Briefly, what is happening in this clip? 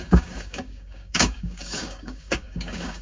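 Jiggly glue-and-borax slime with foam beads being stretched, folded and pressed by hand, giving irregular sharp clicks.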